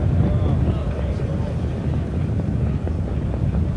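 Steady low rumble of racetrack background noise, with no distinct events.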